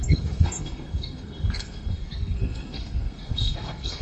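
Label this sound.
birds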